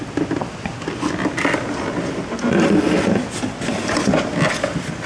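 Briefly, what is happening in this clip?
Handling noise: scattered light knocks and rustles as a plastic furnace draft inducer housing is turned over in the hands and lowered into its cardboard box.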